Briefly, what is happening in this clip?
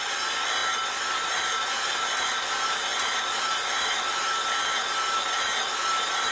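Atlas brake lathe resurfacing a brake rotor: the cutting bits scrape across the spinning rotor face with a steady metallic screech and a high whine held throughout.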